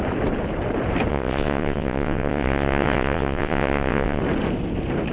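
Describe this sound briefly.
Wind buffeting the action camera's microphone as a mountain bike rolls fast down dry, rocky dirt singletrack, with tyre noise on the dirt and small rattles and clicks from the bike over the bumps.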